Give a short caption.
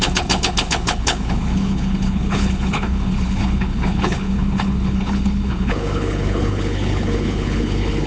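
A diesel engine running steadily.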